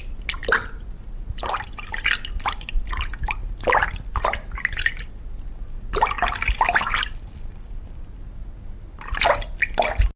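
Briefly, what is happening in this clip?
Water sounds over an underwater kelp-forest scene: irregular drip-like pops, clicks and short bubbling gurgles, fairly quiet.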